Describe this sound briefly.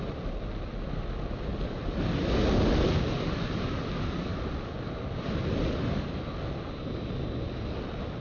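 Airflow rushing over the onboard camera's microphone on a hang glider in flight at around 50 km/h.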